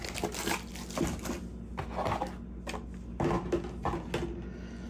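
Beyblade booster packaging being handled by hand: scattered rustling and crinkling with light clicks, two sharper ones a little past the middle.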